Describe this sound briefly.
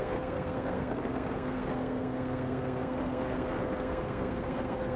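HobbyZone Radian's electric motor and propeller whining over a steady rush of wind on the onboard microphone.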